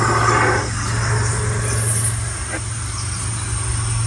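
A steady, high-pitched drone of summer insects in the trees, over a constant low hum.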